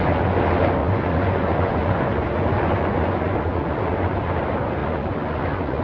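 A formation of five helicopters flying overhead: a loud, steady rotor and engine drone with a deep hum, slowly fading as they pass.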